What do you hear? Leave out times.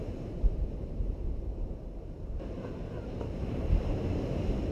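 Surf breaking and washing up a sandy beach, with wind buffeting the microphone.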